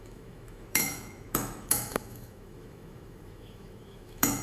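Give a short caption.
Metal spoon clinking against a glass bowl while scooping corn kernels.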